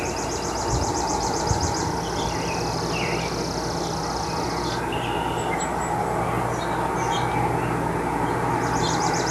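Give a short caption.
Small birds calling outdoors.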